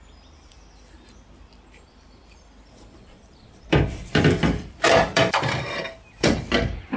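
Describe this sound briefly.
Rusted parts of an antique kerosene stove being taken apart by hand: scraping, rubbing and clinks of rusty sheet metal, metal rods and the woven wick cloth. It comes in three bursts with quieter pauses between.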